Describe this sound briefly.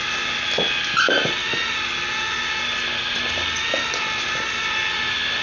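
Small electric gear motor of an Arduino-controlled chicken coop door running with a steady whine as it winds the door panel down.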